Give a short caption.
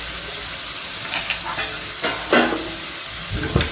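Chopped carrot, beans and cabbage sizzling steadily in hot oil in a wok.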